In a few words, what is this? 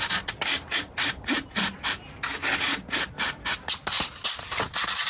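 foam cutting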